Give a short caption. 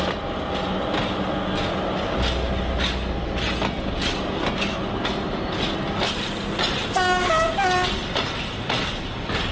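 HO-scale model trains running on the layout, their wheels clicking and clattering over the track joints.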